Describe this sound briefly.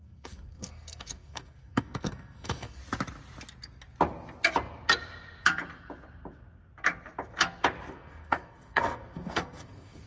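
Metal hand tools, a ratchet with socket and extension, clicking and clinking against the exhaust bolts under a Mazda Miata as the header is unbolted from the downpipe. The clicks come in an irregular run of sharp strokes.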